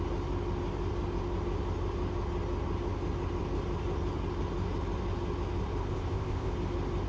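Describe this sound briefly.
Alsthom diesel-electric locomotive idling close by, a steady engine drone with a constant hum and a couple of held tones.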